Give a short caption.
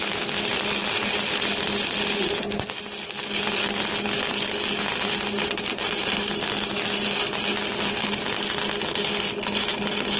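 Flux-core wire-feed arc welding with a Hobart Handler 120.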